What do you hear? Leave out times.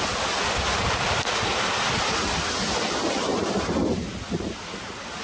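Floodwater rushing in a river in spate, a steady wash of water noise, with wind buffeting the microphone in low gusts.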